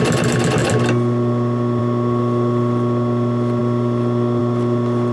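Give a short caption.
Industrial sewing machine top-stitching fabric in four short runs of rapid needle clatter, stopping and starting between them. A steady hum continues underneath throughout.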